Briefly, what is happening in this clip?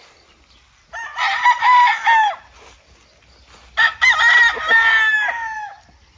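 Kelso gamecocks crowing one after another.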